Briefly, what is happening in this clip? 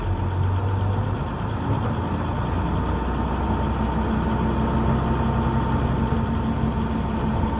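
Leyland Atlantean's rear-mounted Leyland 680 diesel engine, heard from the back seat just above it, pulling steadily with a constant whine.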